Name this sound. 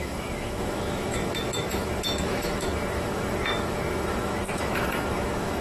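glass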